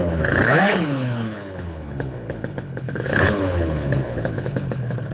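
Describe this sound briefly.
Yamaha Zuma 50 scooter's Minarelli two-stroke engine, fitted with a TPR 86 kit and an expansion-chamber exhaust, warming up from a cold start. It idles between quick throttle blips, each a short rev that rises and falls.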